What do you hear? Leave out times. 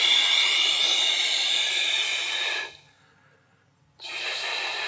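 A man's deep, controlled breaths during a direct-breathing exercise: a few faint clicks.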